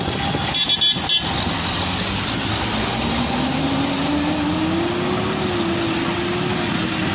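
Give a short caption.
Loaded diesel dump truck's engine running as it pulls away.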